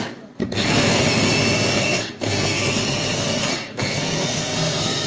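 Electric food chopper running in pulses, chopping cooked green plantain into a dough. The motor whine stops briefly and starts again three times.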